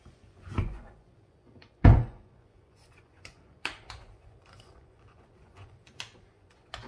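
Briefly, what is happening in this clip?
Irregular light clicks and taps.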